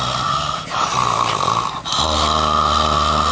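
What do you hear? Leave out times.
A young man groaning in long, rasping, drawn-out moans, as if in pain.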